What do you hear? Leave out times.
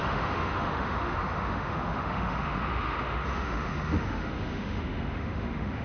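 Road traffic on a wide city street.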